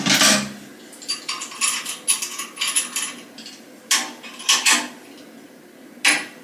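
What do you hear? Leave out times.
Metal clinks, scrapes and a few louder clanks of tools and fittings as a toilet's small shut-off valve is tightened onto the water supply pipe.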